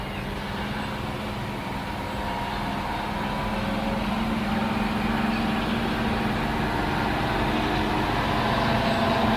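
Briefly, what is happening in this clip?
Class 55 Deltic diesel locomotive D9009, with its twin Napier Deltic two-stroke engines, approaching under power: a steady engine drone that grows steadily louder as it nears.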